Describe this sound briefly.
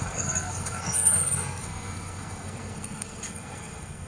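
Hitachi hydraulic excavator's diesel engine running steadily while it digs.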